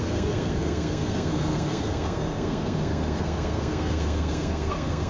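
Gwalior narrow-gauge (2 ft) train running, a loud steady rumble of wheels and running gear heard from a coach window.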